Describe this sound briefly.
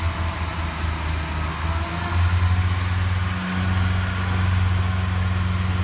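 Class 142 Pacer diesel multiple units on the move.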